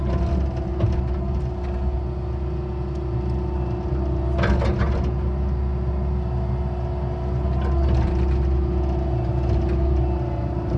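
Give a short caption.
Excavator's diesel engine running steadily with a constant hum, while the bucket digs a ditch with a series of sharp knocks and cracks.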